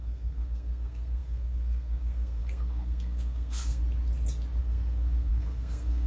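A steady low rumble, with scattered light clicks of a small dog's claws on a wooden floor and mat as it walks and sniffs about. There is one sharper click about three and a half seconds in.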